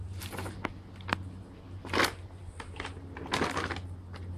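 Plastic dog-food bag crinkling and rustling in irregular bursts as puppies bite and tug at it, loudest about two seconds in and again a little past three and a half seconds.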